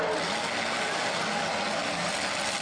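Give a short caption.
Several demolition derby cars' engines running hard and revving as the cars manoeuvre and shove each other, in a loud, steady din of engine and tyre noise.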